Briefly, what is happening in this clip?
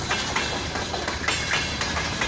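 Freight train wagons rolling past close by, their wheels clattering steadily over the rail joints, with intermittent high metallic squeal from the wheels.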